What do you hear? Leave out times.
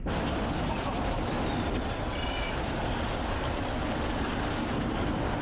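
Bobsled roller coaster train running at speed through its steel half-pipe trough: a loud, steady rumble and rush of the wheels rolling on the trough, with wind on the ride-mounted camera.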